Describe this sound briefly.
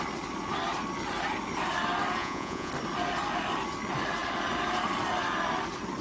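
Milking-parlour machinery running: the motor of a handheld rotary teat-cleaning brush whirring, its pitch wavering as the brushes are pressed onto the teats, over a steady machine hum.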